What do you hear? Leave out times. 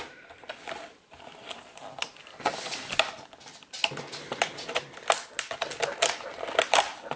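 Thin clear plastic clamshell container being handled and pried at to open it: the plastic crackles and clicks irregularly.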